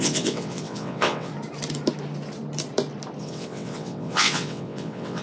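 A string of light clicks and knocks as small metal tools and hinge hardware are handled on a wooden cabinet door, the loudest knock about four seconds in.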